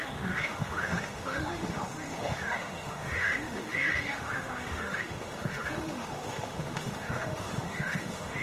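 A horse's hooves beating on a sand and gravel arena surface as it canters round a show-jumping course, with voices in the background.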